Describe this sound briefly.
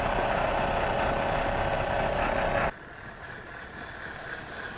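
Traxxas TRX-4 RC crawler's electric motor and geared drivetrain whining as the truck drives over rocky dirt.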